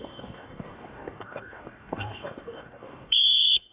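One short blast of a coach's whistle near the end, a steady high tone about half a second long, the signal for the next child in the relay to set off running. Throughout, voices murmur and there are small knocks and scuffs from the children.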